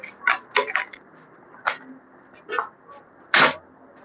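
Handled pieces clicking and knocking, about six short, irregular strikes. The loudest comes near the end, as painted wooden cutouts are set down on the paper-covered work table.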